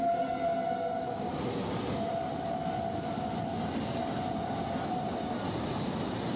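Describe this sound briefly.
WAG-9 electric locomotive sounding its horn as it passes at speed.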